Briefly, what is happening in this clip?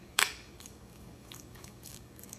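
Metal spoon mixing guacamole in a stone molcajete, knocking and scraping against the stone in irregular clinks.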